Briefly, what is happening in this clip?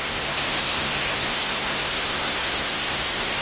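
Loud, steady static hiss, strongest in the high end, from a corrupted recording's broken audio track.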